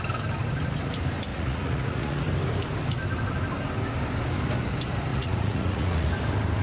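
Busy street ambience: a steady low rumble of passing traffic, with scattered light clicks and clinks over it.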